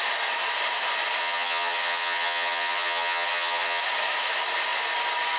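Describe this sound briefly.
Hair dryer running steadily on high, blowing hot air up into a plastic garment bag to fill it as a hot air balloon: a constant rush of air with a steady whine over it.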